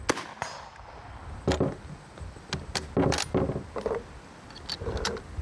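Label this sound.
rifle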